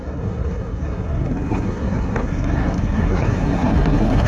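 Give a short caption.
The 1927 M-1 gas-electric motor car runs past with a caboose in tow.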